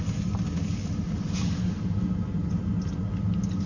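A steady low hum, with a couple of faint ticks about half a second and one and a half seconds in.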